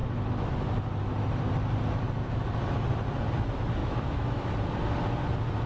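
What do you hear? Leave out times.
Inside the cabin of a G-Power twin-supercharged BMW M5 V10 at very high Autobahn speed: the engine pulls hard under heavy wind and road roar, a steady deep din.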